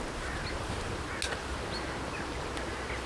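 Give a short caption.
Birds calling now and then over quiet outdoor ambience.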